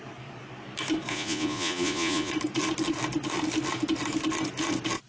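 Steel spoon scraping rapidly against a fine metal-mesh strainer, pushing thick blended raw-mango pulp through the mesh. The quick rattling run of scrapes starts about half a second in and stops suddenly near the end.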